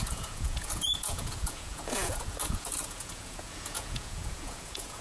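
A wooden backyard swing set creaking and squeaking as a boy swings back and forth, with short clicks from the swing hangers about every second and a half, over a low rumble.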